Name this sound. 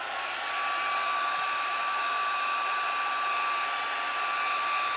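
hair dryer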